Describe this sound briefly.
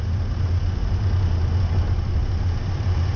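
Honda N-VAN's small three-cylinder kei engine and road noise as the van drives, picked up by a camera mounted on the front of the van.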